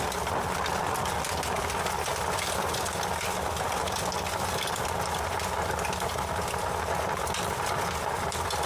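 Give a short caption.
Wood fire burning in a fireplace: a steady hiss with frequent sharp crackles and pops.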